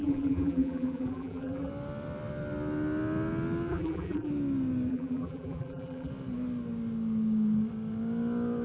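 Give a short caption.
Stock 2021 BMW S 1000 R inline-four engine and exhaust heard onboard while riding, the revs climbing and falling over and over, with sudden steps in pitch at the gear changes. A low rush of wind runs underneath.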